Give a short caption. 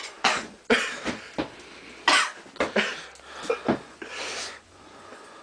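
People coughing and breathing sharply in an irregular run of about a dozen short bursts, reacting to the burn of freshly eaten habanero pepper.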